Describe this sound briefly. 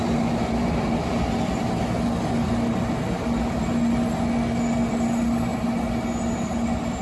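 N700-series Shinkansen Sakura train running into the station along the platform track.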